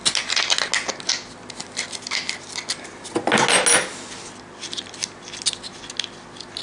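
Small metal clicks and clinks of a little wrench and the pressure-restrictor pin being worked and handled against a camping gas lamp's plastic base, as the pin is taken out. The clicks come in scattered groups, with a louder burst of clinking about three seconds in.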